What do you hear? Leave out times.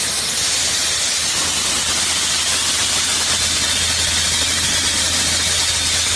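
A dustless (wet abrasive) blasting nozzle hisses steadily as it sprays media against a van's body panels. A steady low engine hum runs underneath.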